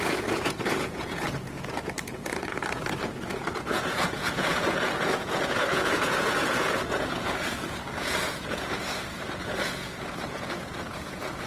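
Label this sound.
plastic bag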